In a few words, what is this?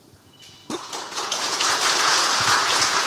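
applause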